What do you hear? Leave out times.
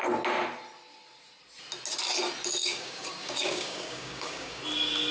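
Stone pestle pounding and grinding coriander seeds and black peppercorns in a stone mortar: a run of knocks and gritty crunches. Further on, a metal spoon scrapes the crushed spice out against the stone.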